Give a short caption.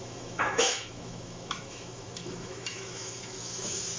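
Chicken and tomato sauce sizzling in an aluminium pot on a gas flame that is set too high.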